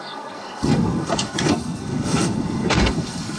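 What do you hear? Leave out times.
Someone getting into a car.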